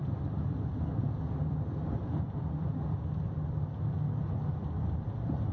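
A car on the move, heard as a steady low rumble of engine and road noise.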